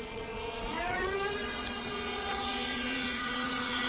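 Thunder Tiger two-stroke alcohol-fuelled (glow) model engine on a small RC airplane running at high revs in flight, its pitch climbing about a second in and starting to fall near the end. A steady lower hum runs underneath.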